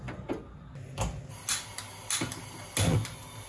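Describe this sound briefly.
Household handling sounds.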